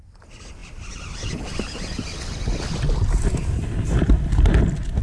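A hooked largemouth bass splashing at the surface as it is fought and swung up to the boat. Wind buffets the microphone throughout, and short knocks and thumps come near the end as the fish reaches the boat.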